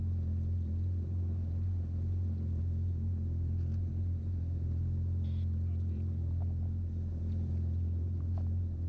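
Jet ski engine idling steadily, a constant low hum with no change in pitch.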